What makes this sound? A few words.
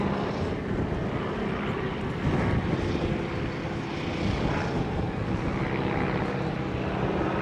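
propeller aircraft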